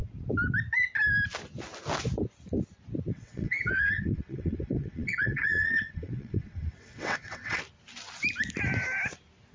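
Cockatiel giving short whistled chirps in four bursts, over a steady scatter of low thumps and rustling from handling.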